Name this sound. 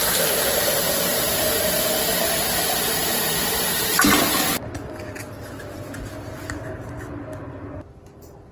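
water tap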